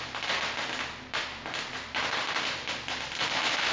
大仁街, Tamsui District - Traditional festival
Traditional festival parade, Firecrackers
Zoom H2n MS+XY
New Taipei City, Taiwan, 9 May 2015